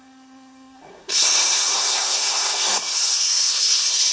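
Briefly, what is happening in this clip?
Thermacut SD55 plasma cutter's machine torch cutting metal plate on a CNC table: a loud, steady hiss of the plasma arc and air.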